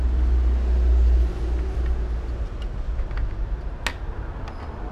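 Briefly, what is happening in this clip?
A plastic ballpoint pen clicks and taps on a wooden desktop as a kitten bats it with its paws. There are a few sharp knocks.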